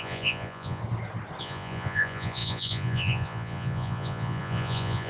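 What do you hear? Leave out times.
Baya weavers chirping and chattering continuously, many short calls overlapping, over a steady high insect buzz.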